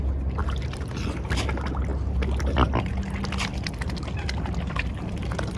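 Swans dabbling for food in shallow water: irregular small splashes, slurps and bill clicks as they sift among the reeds.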